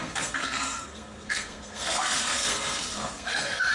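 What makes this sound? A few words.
knocks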